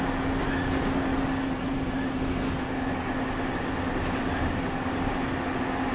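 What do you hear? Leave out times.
Ikarus 280 articulated bus's diesel engine idling with a steady, even drone.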